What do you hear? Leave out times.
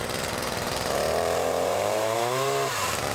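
Echo PAS-2620's 25.4 cc two-stroke engine driving a power pruner chain saw, revved up and down several times as it cuts through branches, dropping back toward idle between cuts.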